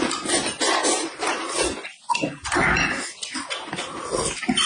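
Someone eating noodles noisily, with irregular slurping and chewing noises.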